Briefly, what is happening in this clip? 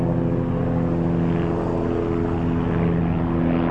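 AgustaWestland AW119 Koala helicopter flying low overhead just after take-off.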